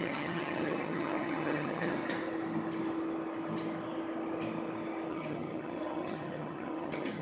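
Plastics extruder running steadily as it pushes out a strand of molten red plastic: a continuous machine hum with a constant low tone and a thin high whine, and a few faint ticks.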